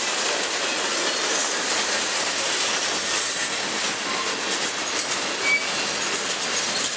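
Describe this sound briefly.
Freight train of tank cars and boxcars rolling past at speed close by, its wheels running steadily over the rails.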